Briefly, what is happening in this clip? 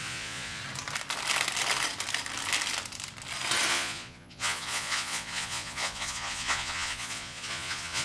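Thin clear plastic Lego parts bag being torn open and crinkled by hand.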